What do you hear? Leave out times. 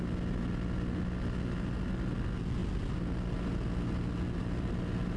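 Yamaha XSR700's parallel-twin engine running at a steady speed under way, heard through a Yoshimura R77 exhaust.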